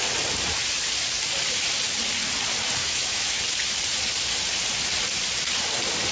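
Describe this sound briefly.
Steady heavy rain falling.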